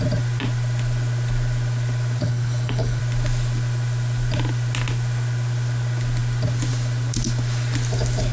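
Irregular computer mouse clicks, a dozen or so short clicks spaced unevenly, made while dragging crop handles in photo-editing software, over a steady low hum.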